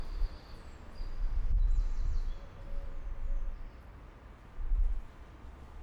Kanaalweg Tunnel Underneath 17/04/2019 @ 9.52Am. A repaired file, less clipping from the wind. A fine art masters project on spatial interaction. recorded under the tunnel/underpass on kanaalweg on my journey to and from my studio. Recorded just after rush hour.
Overste den Oudenlaan, Utrecht, Netherlands, 17 April 2019, 09:52